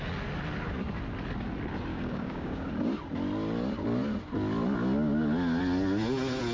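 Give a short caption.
TM Racing 250 motocross bike's engine, revved up and down under throttle changes and gear shifts.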